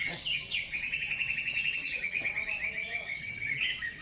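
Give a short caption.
Several caged green leafbirds (cocak hijau) singing at once, a busy mix of quick chirps and whistles.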